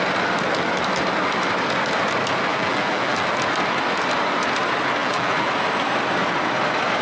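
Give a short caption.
OO gauge model train running along the layout's track: a steady running rush with many sharp, irregular clicks from the wheels over the rails.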